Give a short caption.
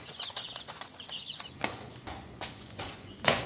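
Scattered footsteps and knocks of the handheld phone moving over a concrete floor.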